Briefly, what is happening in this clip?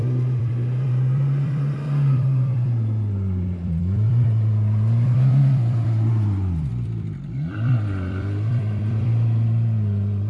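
Off-road car's engine revving and easing off again and again.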